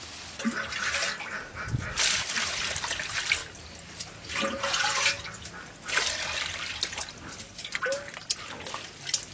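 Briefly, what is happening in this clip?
Water splashing and dripping in a plastic basin as hands wash raw beef tripe and other offal.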